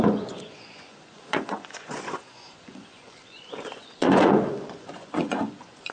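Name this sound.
cordless drill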